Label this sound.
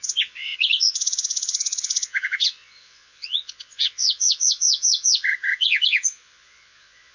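songbird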